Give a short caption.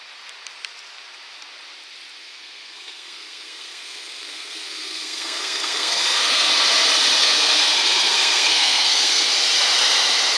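Container freight train passing close by at speed: a steady loud rush of the wagons rolling over the rails.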